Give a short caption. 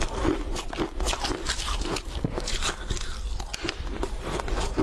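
Close-miked crunching and chewing of hard refrozen ice, a dense run of crackling bites.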